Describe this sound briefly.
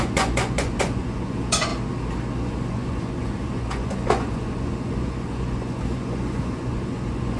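Light clicks and taps of kitchen utensils against a plastic bowl and a pot as cooked cabbage leaves and diced ham are mixed.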